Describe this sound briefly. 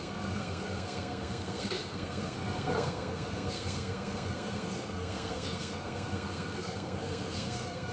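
Steady din of factory machinery on a barrel-plating line, a continuous mechanical roar with a steady hum.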